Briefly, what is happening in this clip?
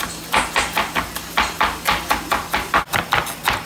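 Chef's knife mincing garlic on a wooden cutting board.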